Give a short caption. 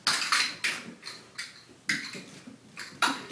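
Cats' paws and claws skittering, tapping and thumping on a bare hardwood floor as they leap up and land again, an irregular run of quick taps and scrabbles.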